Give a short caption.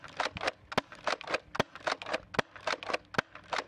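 Nerf Retaliator pump-action blaster with Worker short-dart kit internals being pumped and fired over and over.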